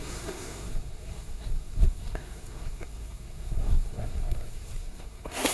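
Chewing of small pieces of dry, brittle freeze-dried steak: faint, irregular crunching like biting into a cracker, with one somewhat stronger crunch about one and a half seconds in.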